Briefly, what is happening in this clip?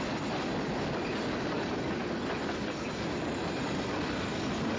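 Norfolk Southern freight train's cars rolling past close by: a loud, steady rumble of steel wheels on the rails, with brief high wheel squeals here and there.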